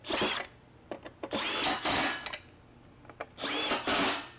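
Cordless driver spinning in three short runs, each whining up and back down, as it drives home the bolts that fasten a backpack blower's engine to its fan housing.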